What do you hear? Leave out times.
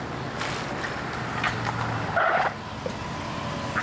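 Chevrolet Silverado 1500 pickup engine running steadily as the truck pulls in.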